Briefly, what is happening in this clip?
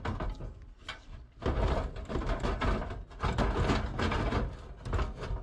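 Sheet-metal blower housing and blower motor being handled by hand inside an air handler cabinet: irregular knocks, clanks and rattles in short bursts.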